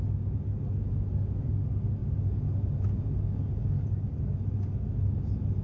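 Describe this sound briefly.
Steady low drone of an ATR 72-500's twin Pratt & Whitney PW127 turboprops and six-blade propellers, heard inside the passenger cabin during the approach.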